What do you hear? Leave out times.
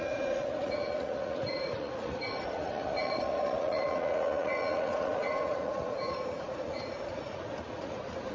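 O scale model train running past: the diesel switcher's electric motor humming and its wheels rolling on three-rail track.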